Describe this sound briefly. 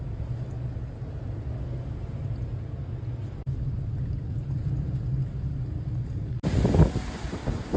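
Hurricane-force wind making a low, steady rumble.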